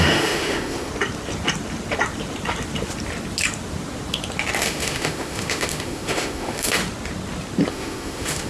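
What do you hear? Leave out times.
A person chewing and biting crusty French baguette with cheese: faint, scattered crunches and wet mouth clicks.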